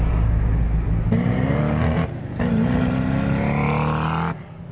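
A steady low car-engine drone inside the cabin, then, about a second in, the Koenigsegg Agera RS1's twin-turbo V8 accelerating hard. Its pitch rises, breaks off briefly, then rises again for about two seconds before cutting off abruptly.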